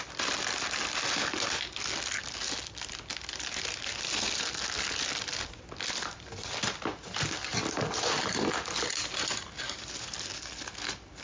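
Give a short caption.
Clear plastic packaging bags crinkling and rustling in irregular bursts as accessories are handled and unwrapped.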